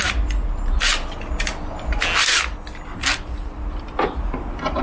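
Scattered sharp clicks and metallic rattles of tool handling as a cordless drill is readied with a bigger bit, with no motor running.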